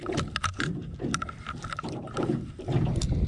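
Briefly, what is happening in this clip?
Water lapping an aluminum boat hull and wind rumbling on the microphone, with scattered clicks and knocks from a small speckled trout and fishing tackle being handled.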